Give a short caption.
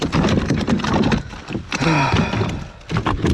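Scattered knocks, thuds and clicks on a fishing kayak's hull and gear, from handling a just-landed bass in the boat.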